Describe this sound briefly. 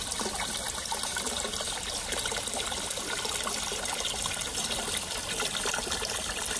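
Spring water pouring from a bamboo spout and splashing steadily into a stone basin.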